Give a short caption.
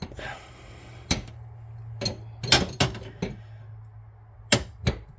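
A series of sharp metallic knocks and clinks, about seven, spaced unevenly, with a faint low steady hum underneath. These come from a tool working on a faucet supply-line nut at the shutoff valve under a sink.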